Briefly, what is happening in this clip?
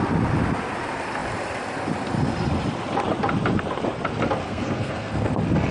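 Wind gusting across the microphone in low, irregular rumbles.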